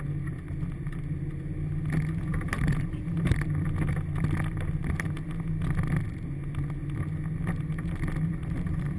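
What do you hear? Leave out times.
Toyota Hilux four-wheel drive heard from inside the cab as it drives a rough bush track.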